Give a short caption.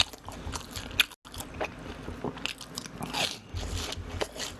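Close-miked chewing and biting of BHC cheese balls, fried dough balls with a soft cream-cheese filling: a continuous run of small, sharp crunches and chewing.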